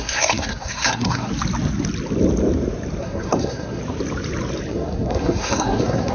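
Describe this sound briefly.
Wind buffeting the microphone over choppy water lapping against a kayak hull, with a few brief sharp knocks or splashes.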